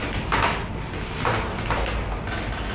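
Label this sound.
clicks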